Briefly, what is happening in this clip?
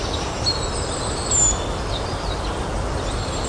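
Several songbirds singing: short high chirps and warbled phrases.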